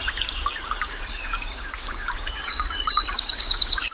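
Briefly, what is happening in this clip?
Looped recording of birdsong: several birds chirping and trilling.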